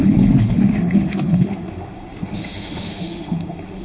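Scuba regulator breathing heard underwater: exhaled bubbles rumbling and gurgling for about the first two seconds, then a short hiss of inhalation through the regulator past the halfway mark. Faint scattered clicks run underneath.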